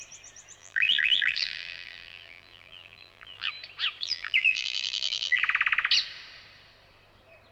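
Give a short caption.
A small songbird singing in separate phrases.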